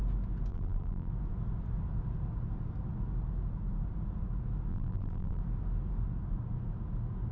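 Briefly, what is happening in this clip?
Cabin sound of a 2023 Citroen C5 Aircross at motorway speed: a steady low rumble of road and tyre noise over the hum of its 1.2-litre three-cylinder petrol engine.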